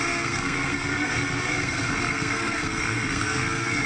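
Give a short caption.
Single-engine modified pulling tractor's engine running low and steady.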